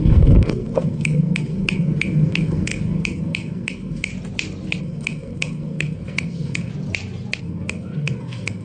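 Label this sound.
rooster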